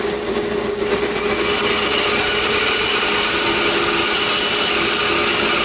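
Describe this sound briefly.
Band saw slicing freehand through a large, wet green log: the blade's steady rasp in the wood over the saw's running hum, with the log fed slowly.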